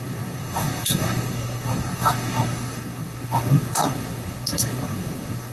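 A handful of faint, irregular computer mouse clicks over near-silent room tone.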